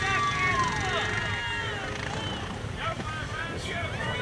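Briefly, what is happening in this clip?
ATV engine running as it rides a muddy trail, a steady low rumble, with wind buffeting the microphone.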